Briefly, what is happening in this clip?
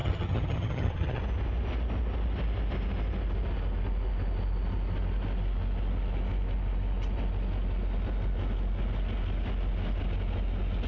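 Four diesel-electric locomotives working hard under load, pulling a train of tank cars up a steep grade in a steady heavy drone.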